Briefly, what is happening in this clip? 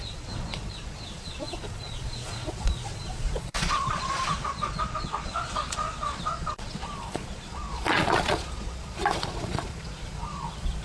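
A chicken clucking.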